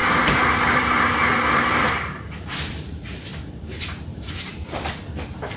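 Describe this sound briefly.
Pampered Chef Deluxe Cooking Blender's motor running steadily as it stirs the cooking lemon curd.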